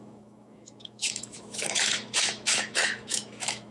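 Tarot cards being handled at a table: a run of quick, crisp card clicks and rustles as cards are worked off the deck, starting about a second in. A faint steady low hum runs underneath.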